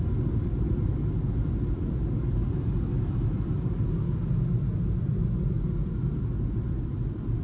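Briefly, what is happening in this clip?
Peco automatic car wash equipment heard from inside the car's cabin: a steady low rumble of water spray and air blowers blasting the body and glass.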